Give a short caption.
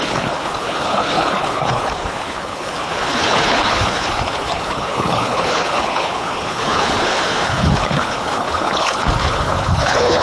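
Shallow seawater lapping and sloshing around a wading angler as he holds a sea trout in the water by hand, with small splashes and light wind on the microphone.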